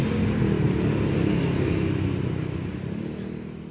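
Street traffic on a busy city road: motorcycles and cars running past with a steady engine rumble that gradually fades toward the end.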